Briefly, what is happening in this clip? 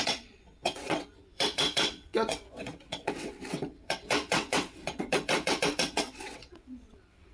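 Bursts of rapid metallic clicking and tapping: a small metal tool worked against the brass burner top of an Alps 802 kerosene stove, trying to free a cap that is stuck and won't come off.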